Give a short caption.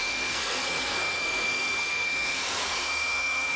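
Bosch GBL 620 electric air blower running at full speed, blowing dust off a circuit board: loud rushing air under a steady high motor whine.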